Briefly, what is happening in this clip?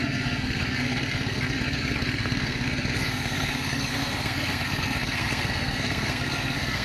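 Large band sawmill running steadily as its blade saws lengthwise through a black teak log: a continuous machine drone with the hiss of the cut, holding an even level throughout.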